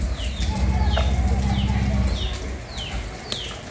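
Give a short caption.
Small birds chirping steadily in the background.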